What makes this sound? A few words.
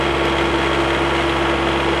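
tractor engine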